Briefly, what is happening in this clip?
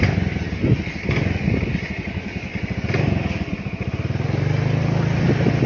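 Small motorcycle engine running at low speed on a rough dirt track.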